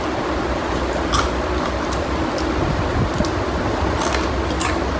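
A person chewing a crisp butter chakli, a crunchy spiral snack made from tapioca flour, with a few faint, scattered crunches.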